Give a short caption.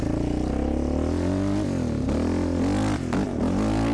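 Yamaha Raptor 700R sport ATV's single-cylinder four-stroke engine running hard under way, its pitch rising and falling over and over as the throttle is worked and gears change.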